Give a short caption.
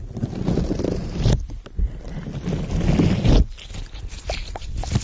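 Close-up ASMR rubbing: hands work a small purple textured object against the microphone grille in three long rubbing passes, with soft knocks from handling the mic.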